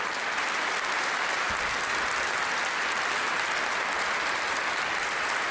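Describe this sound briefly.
Audience applauding.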